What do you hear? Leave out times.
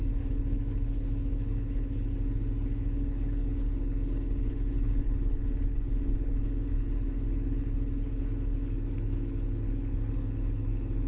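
Steady engine drone and low rumble heard inside a MAZ-203 city bus under way.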